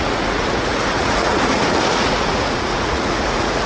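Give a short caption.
Ocean surf.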